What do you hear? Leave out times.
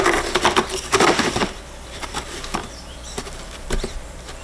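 Cats clawing at a scratcher toy and batting the play ball trapped inside it.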